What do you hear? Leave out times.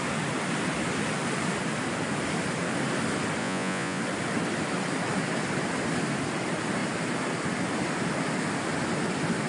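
Athabasca Falls.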